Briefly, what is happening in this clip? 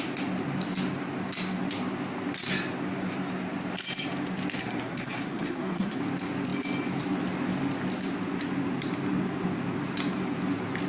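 Steady low room hum with scattered light clicks and clinks of small hard objects.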